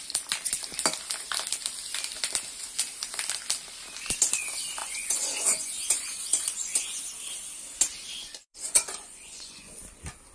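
Sun-dried potato chips frying in hot oil in a metal wok, sizzling steadily, while a metal spatula clinks and scrapes against the pan as they are stirred. After a brief break near the end the sizzling is quieter.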